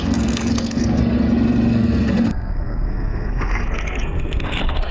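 Car engine running while a tyre rolls slowly over small objects on asphalt, with crackling and crunching. The sound changes abruptly about two and a half seconds in.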